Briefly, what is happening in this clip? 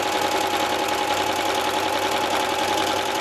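Singer sewing machine running at a steady speed, sewing a three-step zigzag stitch down stretched fold-over elastic. A fast, even needle rhythm under a steady motor whine.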